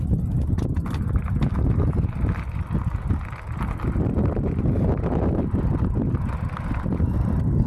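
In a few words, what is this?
wind noise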